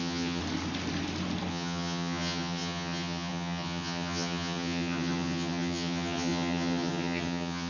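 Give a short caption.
River water running and trickling, an even rushing sound.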